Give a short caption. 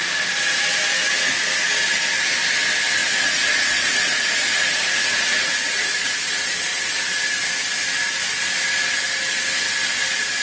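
Vertical band saw running and ripping a timber plank lengthwise as it is pushed along the carriage: a steady high whine over a constant hiss.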